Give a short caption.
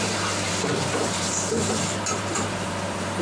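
Scattered knocks and clatters of kitchenware being handled.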